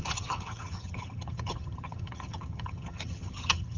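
Wooden stir stick scraping and clicking against the inside of a plastic mixing cup of resin: a run of small irregular scrapes and ticks, with one sharper click near the end.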